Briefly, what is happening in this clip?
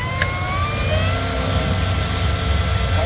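E-flite Draco RC plane's electric motor and propeller whining as the model taxis under low power.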